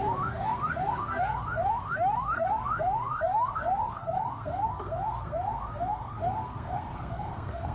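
An emergency-vehicle siren in yelp mode: quick rising whoops, about three a second, growing a little fainter in the second half, over a low rumble of street traffic.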